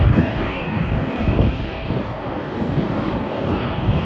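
J-AIR jet airliner coming in to land, its engines a steady rushing noise, with a few short low thumps about one and a half seconds in.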